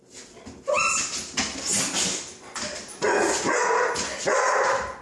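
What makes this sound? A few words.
dog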